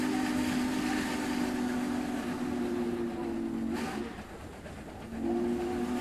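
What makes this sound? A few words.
steam whistle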